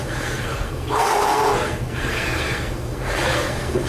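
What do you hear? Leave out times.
A man breathing hard from exertion during bodyweight exercise.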